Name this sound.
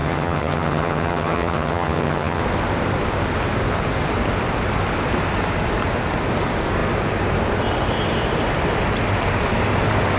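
traffic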